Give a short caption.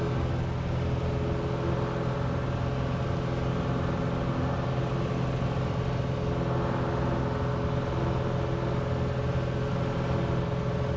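Piston engine and propeller of a single-engine high-wing light plane droning steadily in flight, heard inside the cabin.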